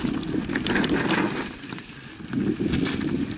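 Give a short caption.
Mountain bike rolling over rough, stony singletrack, with irregular clicks and rattles from the bike over the bumps and heavy wind buffeting on the camera's microphone.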